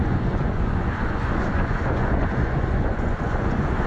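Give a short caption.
Steady wind rushing and buffeting over the microphone of a camera on a racing bicycle at speed.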